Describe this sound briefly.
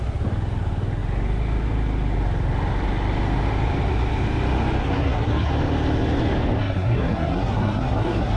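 Wind buffeting the microphone in a steady low rumble, over a continuous rushing noise.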